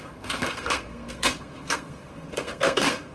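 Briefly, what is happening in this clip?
Hard plastic clicks and knocks as a toner cartridge is pushed home in an HP LaserJet printer and the front cover is swung shut.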